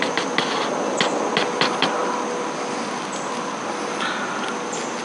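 Insects humming steadily, a high, even drone with a fainter lower hum beneath it. About ten sharp clicks come in the first two seconds.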